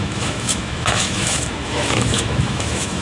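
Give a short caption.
A spoon stirring and mashing thick semolina (rava) batter in a plastic bowl, with a few sharp clicks where it knocks against the bowl.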